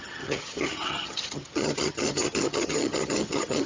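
A scratch-off lottery ticket's coating being scraped off in quick rasping strokes, about seven a second. The strokes start about two seconds in, after a few light scrapes and taps.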